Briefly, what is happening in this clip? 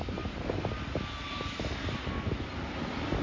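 Jet airliner engines running: a steady rush of noise with a faint high whine, mixed with gusty wind buffeting the microphone.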